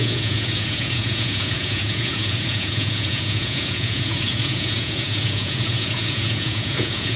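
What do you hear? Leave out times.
Kitchen tap running steadily into the sink, as when rinsing vegetables, with a low steady hum underneath.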